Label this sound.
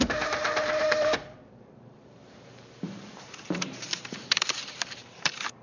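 printer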